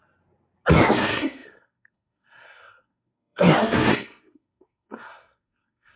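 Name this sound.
sneeze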